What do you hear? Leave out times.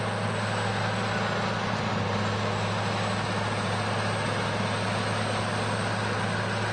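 Stump grinder running under load, its engine droning steadily while the toothed cutting wheel grinds into a tree stump, with a high whine that sags and recovers several times.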